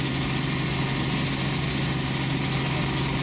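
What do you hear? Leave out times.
Helicopter engine and rotor noise heard from inside the cabin: a steady low hum at a constant pitch over a rushing bed, with abrupt jumps in tone a few times.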